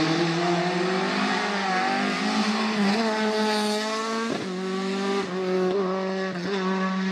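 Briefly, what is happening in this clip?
Ford Escort Mk2's naturally aspirated 2.5-litre Cosworth YB four-cylinder racing engine at high revs. Its pitch climbs and drops again and again as it is driven hard through the gears.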